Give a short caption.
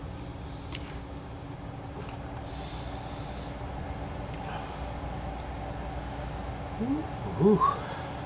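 A man's breathy exhale and small vocal noises as he takes the heat of a hot chili pepper, over a steady low hum.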